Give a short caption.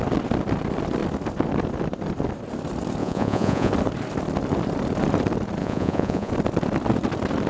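Racing kart engine heard from onboard, running hard and continuously as the kart laps the track close behind another kart.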